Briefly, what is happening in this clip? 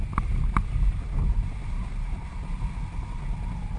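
Wind buffeting a GoPro mounted on the strut of a flying kitesurfing kite: a steady low rumble with a faint wavering whistle and a few sharp snaps.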